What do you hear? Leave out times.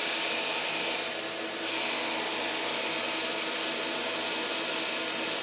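Wood pressed against the spinning sanding disc of a GIB BDS-610 belt-and-disc sander.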